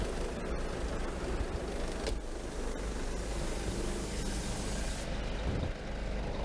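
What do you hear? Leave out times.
Scania truck's diesel engine idling steadily.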